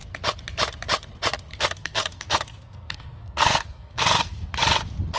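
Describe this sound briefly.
Airsoft electric rifle, a Beretta ARX 160 AEG, firing.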